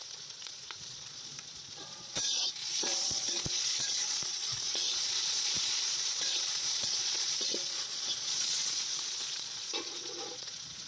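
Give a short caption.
Sliced onions sizzling in hot oil in an iron kadai, with a metal spatula scraping and clattering against the pan as they are stirred.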